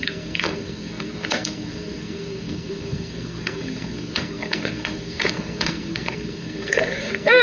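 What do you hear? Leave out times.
Small clicks and mouth smacks from a baby taking water from a spoon.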